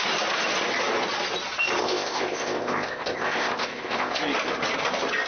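Broken plastic casing and innards of a smashed Magnavox CRT television crunching, cracking and clattering on concrete as they are stomped on and pulled apart: a dense, unbroken run of cracks and scrapes.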